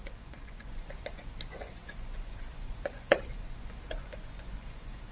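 Scattered light ticks and taps of a stylus on a pen tablet while words are handwritten, with one louder tap about three seconds in, over a low steady hum.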